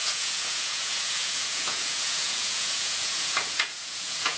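Marinated carne asada sizzling steadily on a hot Blackstone steel griddle, with a few clicks of metal spatulas on the steel near the end.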